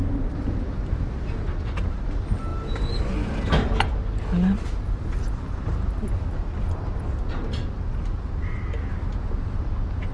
river ship deck, Märkisches Ufer, Berlin, Germany - cafe
Sonopoetic paths Berlin